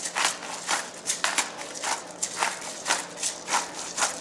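Disposable black pepper grinder twisted by hand, peppercorns crunching in a quick run of rasping strokes, about three to four a second.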